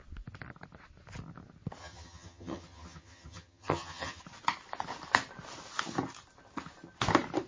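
Cardboard box flaps and bubble wrap being handled by hand: irregular rustling and crinkling with sharp crackles and knocks, the loudest about three and a half seconds in, again a second and a half later, and near the end.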